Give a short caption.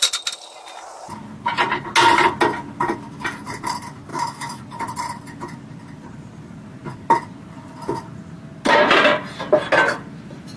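Light metallic clinks and rattling from handling a steel siding sheet and trim on an aluminium ladder.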